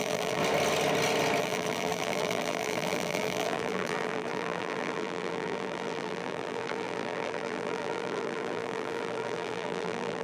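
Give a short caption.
Monarch engine lathe taking a heavy roughing cut in 4140 steel with a carbide insert: a loud, harsh, brutal cutting noise over the steady hum of the spindle drive.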